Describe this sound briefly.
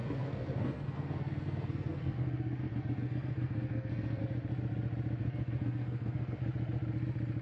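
Ducati Panigale's V-twin engine running at low, steady revs as the bike rolls slowly, heard close up from on the bike.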